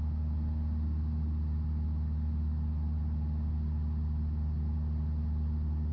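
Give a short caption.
Cessna 152's four-cylinder Lycoming engine and propeller droning steadily in level flight, a low even hum with no change in power.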